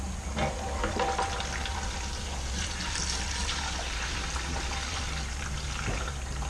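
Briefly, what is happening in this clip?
Water running through a homemade transmission-cooler mock-up of clear plastic tubing and PVC pipe, filling it from the bottom up while the air escapes out the outlet at the top. Steady running water with scattered small clicks.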